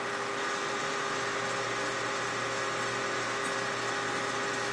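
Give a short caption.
Metal lathe running steadily, its chuck spinning a small cutter that mills a keyway into a shaft fed against it: a steady machine hum with several steady tones and no breaks.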